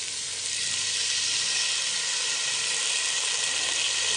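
Diced onion sizzling in hot oil in a stainless steel stock pot, the sizzle growing louder about half a second in as minced garlic is added.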